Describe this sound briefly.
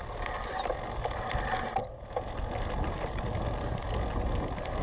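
Cyclocross bike ridden over rough ground: a heavy, steady rumble of wind and ground noise on the microphone, with the frame and drivetrain rattling and clicking.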